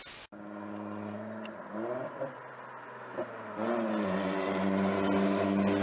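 A burst of TV-static hiss lasting under a second, then a loud modified car engine: a short rev about one and a half seconds in, then it revs up around three and a half seconds in and holds a steady droning note, growing louder as the car drives past. The exhaust noise is hellacious.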